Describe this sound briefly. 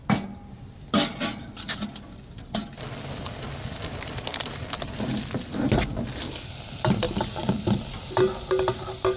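Utensil clicking and scraping against a metal cooking pot as noodles are stirred.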